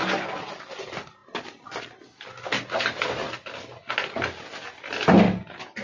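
Hands rummaging among live crabs in a metal basin: irregular clicks and scrapes of crab shells against the metal. A louder short sound comes about five seconds in.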